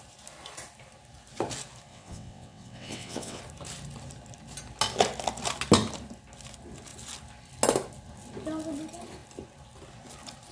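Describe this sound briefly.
Paper food packaging and a paper sandwich wrapper crinkling and rustling as they are handled and opened, with scattered sharp clicks and knocks.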